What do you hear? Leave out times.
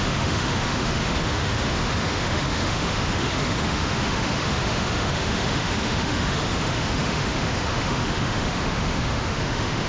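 A fast mountain river rushing over white-water rapids: a steady, loud rush of water.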